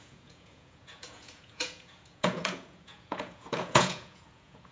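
Plastic bottles knocking and clattering against a plastic tray as they are picked up and set down: a string of sharp knocks over about two seconds, the loudest near the end.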